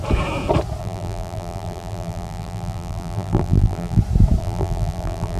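A steady low rumble, with one short high cry from a macaque about half a second in and a few soft knocks around three and a half seconds in.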